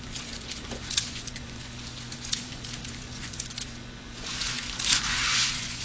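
Paper bed bug trap cards in clear plastic sleeves rustling and crinkling as a stack of them is leafed through by hand. There are scattered light clicks and a longer rustle about five seconds in, over a faint steady low hum.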